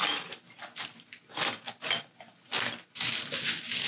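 Cardboard box and packing peanuts rustling and scraping as they are handled by hand during unpacking, in irregular bursts that grow busier near the end.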